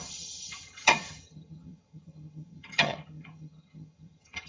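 A few scattered metal clicks and a short scraping hiss from a wrench on the crankshaft bolt as the crank is turned by hand, over a faint steady hum.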